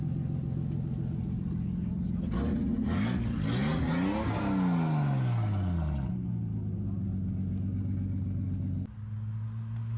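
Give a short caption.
A string of car engines edited together with abrupt cuts. Cars drive past and accelerate, their engine notes rising in pitch.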